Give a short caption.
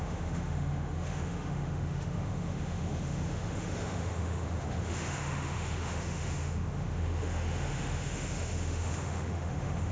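Wightlink car ferry Saint Clare passing close by under way, its engines giving a steady low hum, with wind buffeting the microphone and water washing.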